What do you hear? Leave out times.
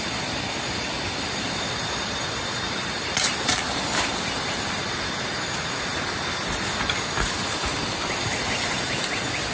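Night insects keep up a steady high-pitched chirring.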